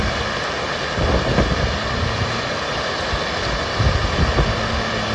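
Fast-flowing brown floodwater rushing through a street, a steady torrent, with gusts of wind buffeting the microphone.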